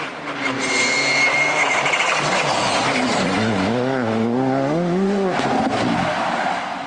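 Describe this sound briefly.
Skoda Fabia Rally2 rally cars with turbocharged 1.6-litre four-cylinder engines, driven flat out on a tarmac stage. The engine note climbs in pitch through each gear and drops back at every upshift, again and again.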